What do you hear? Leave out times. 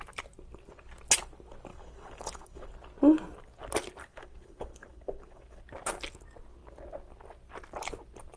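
Close-miked eating: wide Chinese glass noodles dipped in spicy sauce being slurped and chewed, an irregular run of wet smacks and short clicks.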